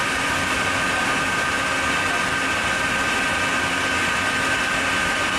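Steady, unchanging machine-like drone with several held hum tones over a background hiss.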